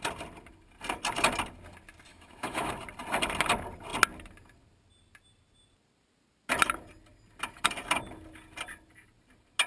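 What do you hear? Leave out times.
Wire-mesh peanut feeder rattling and scraping as blue jays cling to it and pull peanuts out, with claws and shells clicking against the metal.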